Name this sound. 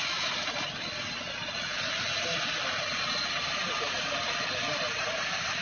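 chainsaw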